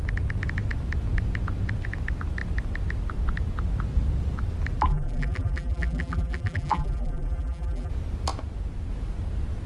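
Smartphone touchscreen keyboard clicks as a message is typed: quick runs of short ticks, several a second, broken by a few sharper clicks, over a low steady room hum.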